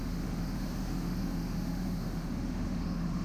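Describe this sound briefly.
JCB 4CX backhoe loader's diesel engine running steadily under hydraulic load while the backhoe digs and slews, heard from inside the cab.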